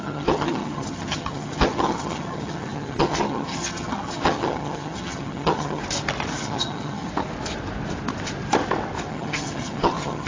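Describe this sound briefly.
Tennis balls being struck with racquets and bouncing on a hard court.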